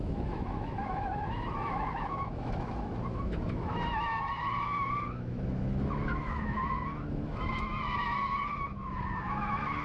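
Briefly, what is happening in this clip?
Scion FR-S's flat-four engine revving up and falling back as the car is driven hard through an autocross course, with the tires squealing in several bursts through the corners. Heavy wind and road rumble come through the camera mounted on the car's side.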